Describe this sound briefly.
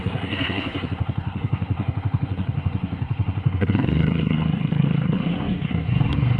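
Suzuki Grasstracker BigBoy's single-cylinder four-stroke engine idling with a steady, rapid beat.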